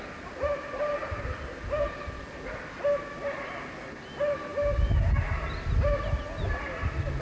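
A dog yelping repeatedly in short, high, pitched yelps, about one a second, with a low rumble over it about four and a half to six and a half seconds in.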